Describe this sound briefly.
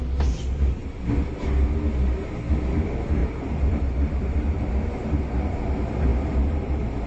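MTR Island Line M-Train subway car running through a tunnel: a loud, steady low rumble with wheel and track rattle.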